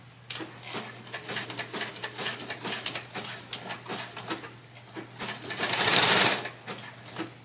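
Electric sewing machine stitching in short runs, a run of quick clicks, with one louder, faster burst of stitching about five and a half seconds in, as a loop of elastic is sewn down onto towel fabric.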